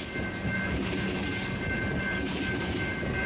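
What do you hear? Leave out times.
Empty coal cars of a Union Pacific freight train rolling steadily past, their wheels clacking over the rail joints in a regular rhythm, with a steady high-pitched ring over the rumble.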